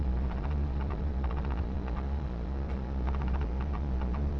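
Small clusters of light, quick clicks, a few at a time, over a steady low hum.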